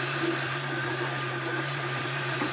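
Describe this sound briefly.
MakerBot Replicator 2 3D printer running mid-print: a steady fan hum and faint whine with the stepper motors giving short pitched whirs that change pitch as the print head moves, laying down the final top layers of the parts.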